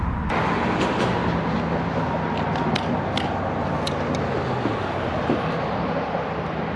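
Steady rumble of road traffic crossing the concrete bridge overhead, with a few light clicks around the middle.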